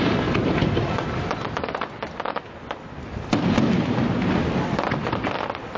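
Aerial fireworks display: shells bursting overhead in rapid clusters of sharp bangs and cracks, one after another, over a low rumble.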